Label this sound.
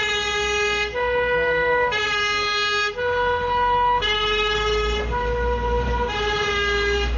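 siren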